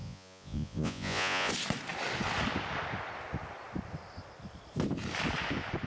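Four rifle shots from an AK-pattern rifle: one about a second in, two in quick succession about one and a half seconds in, and another a little over four and a half seconds in, each trailing off in a long echo.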